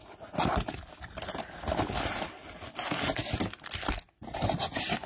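Cardboard trading-card box being torn open by hand: irregular tearing and scraping of cardboard, with sharp clicks and knocks as the box is handled.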